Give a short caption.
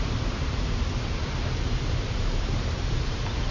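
Steady noise of wind on the microphone and turbulent tailwater below a dam, a low rumble under a rushing hiss.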